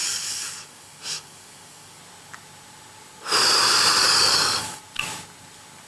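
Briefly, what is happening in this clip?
A man drawing on a joint: a short breathy inhale.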